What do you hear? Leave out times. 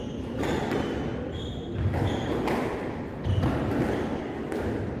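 Squash rally.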